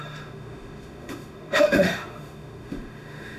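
A man breathing hard with one loud, short vocal outburst about one and a half seconds in, a reaction to the burn of an extremely hot sauce in his mouth.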